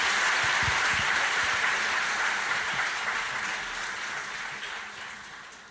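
Audience applause, fading out steadily.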